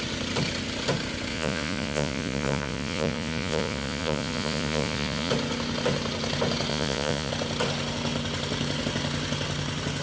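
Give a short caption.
Tamping rammer running on loose fill soil.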